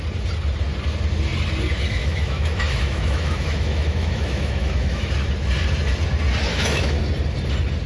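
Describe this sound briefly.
Freight cars rolling past on the rails during a switching move.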